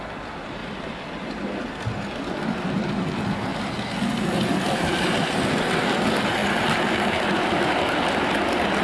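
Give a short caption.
OO gauge model train, a Bachmann Caledonian 812 Class locomotive hauling Hornby LMS Stanier coaches, running along the track.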